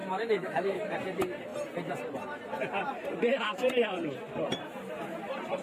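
Several people talking over one another in the background, with a few short sharp clicks.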